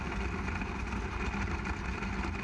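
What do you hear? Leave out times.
360 sprint car's V8 engine heard onboard, running at a steady, even speed on a dirt oval.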